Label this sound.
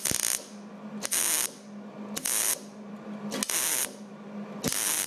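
MIG welder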